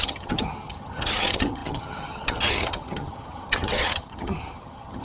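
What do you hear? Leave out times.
Ratchet torque wrench being swung back and forth on the nylock nuts of an MGB's rear axle U-bolts.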